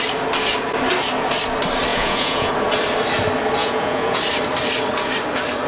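Metal scraper rasping across a large flat griddle (tawa) as oil is spread over its surface, in quick repeated scraping strokes with one longer stroke a little over one and a half seconds in.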